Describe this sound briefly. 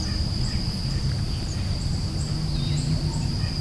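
A steady, high-pitched chorus of summer insects, with scattered short chirps and a low background rumble.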